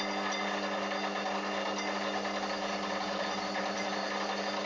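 An 1100 W lathe running steadily at about 1000 rpm: a constant motor hum with a light mechanical rattle, its speed holding steady.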